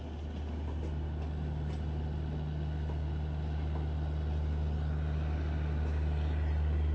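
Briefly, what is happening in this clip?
A passenger train rolling slowly past, its coaches hissing over the rails, under a steady low drone from the diesel generator of the train's end power car. The drone grows louder as the power car comes close.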